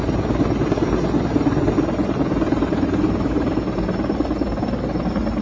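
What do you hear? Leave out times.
Erickson S-64 Air-Crane heavy-lift helicopter hovering low overhead with a slung load, its rotor beating fast and steady, with a thin high turbine whine above it.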